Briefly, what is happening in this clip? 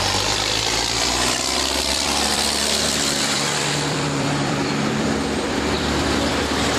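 Tractors in a slow procession, vintage and modern, driving past one after another, their engines running steadily with the pitch and loudness shifting as each one passes.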